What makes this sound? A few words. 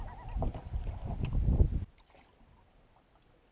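canoe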